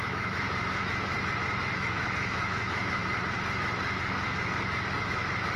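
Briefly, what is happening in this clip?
Truck engine idling steadily, a constant low hum with a steady high-pitched whine over it.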